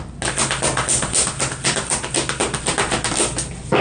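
A deck of tarot cards being shuffled by hand: a quick, irregular run of light clicks and flicks as the cards slide and slap against each other, with one sharper knock near the end.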